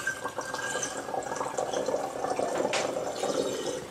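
Dilute sulfuric acid poured from a plastic jug through a plastic funnel into a glass jar, a steady trickle of liquid filling the jar, with one sharp click about three seconds in.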